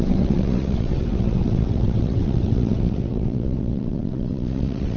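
Automatic touchless car wash spraying a van, heard from inside the van's cargo area, over the low steady hum of the van's idling engine. The hiss of the spray eases off about three seconds in.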